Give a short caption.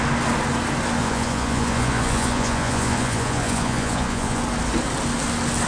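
Bungeoppang (fish-shaped bread) batter sizzling steadily in hot iron molds.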